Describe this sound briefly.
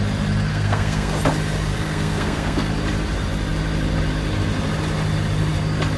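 Motorsailer's inboard engine running steadily, heard from inside the wheelhouse.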